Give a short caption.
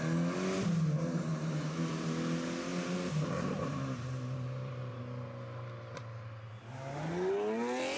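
High-performance car engines revving and accelerating away, their pitch climbing and dropping through several gear changes.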